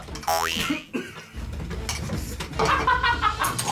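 A man slurping scalding-hot shirataki noodles, with a rising, strained whine about half a second in. Muffled grunting sounds follow as he and the other man hold scalding-hot oden in their mouths.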